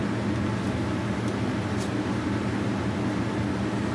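Steady low hum and hiss of background noise, with a couple of faint light taps.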